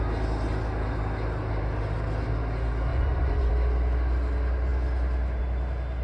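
Diesel shunting locomotive's engine running as it moves away, a steady low drone that swells slightly midway and then begins to fade.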